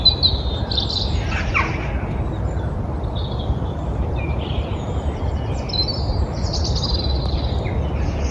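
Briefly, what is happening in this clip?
Dawn chorus: many small songbirds singing and calling at once, faint, a jumble of overlapping chirps and warbles over a low, steady background noise.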